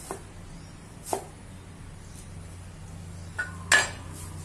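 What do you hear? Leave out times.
Cleaver chopping through a tomato onto a wooden cutting board.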